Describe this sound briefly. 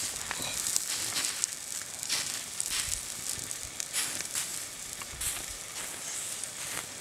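Rabbit roasting on a spit over hot wood coals: a steady sizzle with many small scattered pops and crackles as juices and basting sauce drip onto the embers.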